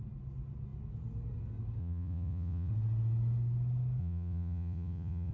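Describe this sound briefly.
1988 Ford Mustang GT Fox Body's V8 engine running under way, heard inside the cabin with road noise.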